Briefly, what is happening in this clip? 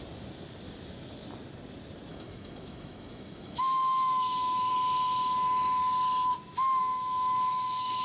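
Steam whistle of an Orenstein & Koppel narrow-gauge steam locomotive, sounding a single steady note with hissing steam.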